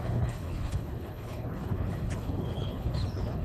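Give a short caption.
Steady low rumble of city street traffic.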